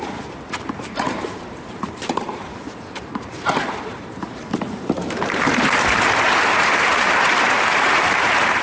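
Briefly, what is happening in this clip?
Tennis rallies on clay: sharp racket strikes and ball bounces in two runs. After each run comes a burst of crowd applause.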